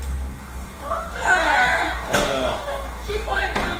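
A person's wordless vocal sound, drawn out and falling in pitch about a second in, followed by shorter vocal sounds. There is a sharp knock just past the middle and another near the end.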